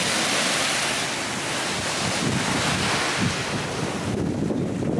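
Ocean surf washing in over sand in shallow water, with wind buffeting the microphone. About four seconds in the hissing wash drops away, leaving mostly wind rumble and surf.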